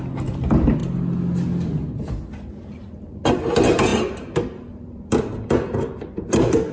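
A few sharp metallic clicks and knocks, the loudest cluster about halfway through, as a stainless steel refrigerator door handle is handled and set against the door onto its mounting pins.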